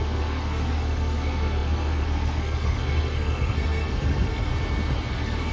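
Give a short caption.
Truck-mounted concrete boom pump's engine and hydraulics running steadily as the boom unfolds and extends.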